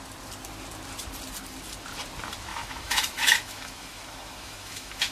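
A wire-haired dog and Basset Fauve de Bretagne puppies play-fighting, with two short, sharp sounds about three seconds in and another about five seconds in.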